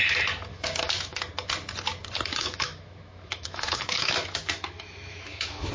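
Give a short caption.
Irregular runs of sharp clicks and taps as hands work small hard parts at a toilet's floor drain flange.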